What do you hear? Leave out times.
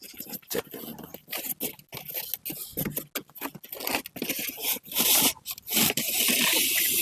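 Cardboard box being slit along its tape with a knife and its flaps pulled open: short, separate scrapes and rustles.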